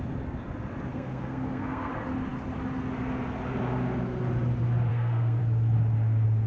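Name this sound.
turboprop aircraft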